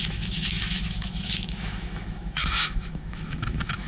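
Light rustles and taps of folded-paper origami being handled and set down on a wooden table, the loudest a sharp rustle about two and a half seconds in. A low steady hum runs underneath.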